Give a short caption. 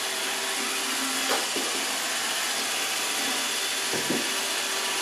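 iRobot Roomba 637 robot vacuum running on a wooden floor, a steady whir of its suction motor and brushes.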